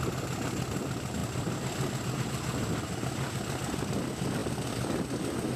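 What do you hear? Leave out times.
Class 50 diesel-electric locomotive's English Electric 16-cylinder engine working hard as the train pulls away and gathers speed. A high whine rises steadily in pitch throughout.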